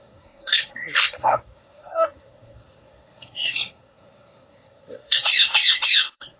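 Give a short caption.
Caged rose-ringed parakeet calling.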